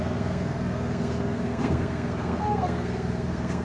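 Steady low mechanical hum of a running motor, made of several held low tones.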